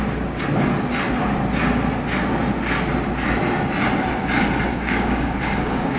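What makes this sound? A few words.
vehicle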